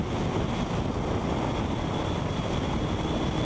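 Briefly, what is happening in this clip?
Steady wind and road noise over a hood-mounted microphone on a Corvette driving at road speed.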